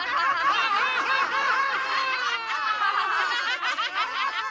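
A group of adults laughing together, many voices overlapping at once.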